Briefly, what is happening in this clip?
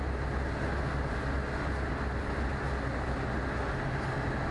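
ZSU-57-2 self-propelled anti-aircraft gun on the move, heard on board: its V-12 diesel engine running steadily under load while the steel tracks clatter over gravel.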